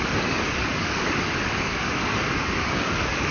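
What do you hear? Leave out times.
The Velino river plunging down the Marmore Falls in heavy flow: a steady, loud rushing of falling water.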